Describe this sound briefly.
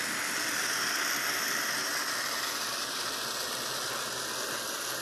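H0-scale model trains running on the layout: small electric motors whirring and metal wheels rolling over the rails, with a faint squeal.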